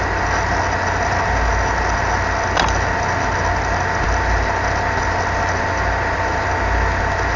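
Steady background hum and hiss of a recording setup, with one sharp mouse click nearly three seconds in.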